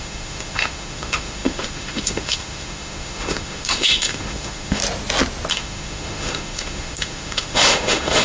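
Close-miked chewing and biting of a sauce-soaked chicken sandwich: scattered wet mouth clicks and smacks, the loudest a few short ones about four seconds in.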